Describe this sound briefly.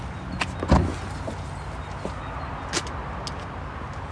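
BMW 330e saloon's boot lid being released and opened.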